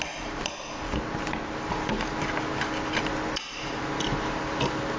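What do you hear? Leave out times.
Metal knife and fork clicking and tapping against a plate while cutting through a cream-topped waffle: an irregular run of short, sharp clicks. A steady hum continues underneath.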